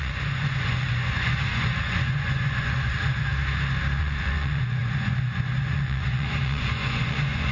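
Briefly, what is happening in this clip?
Single-engine propeller plane approaching and passing close.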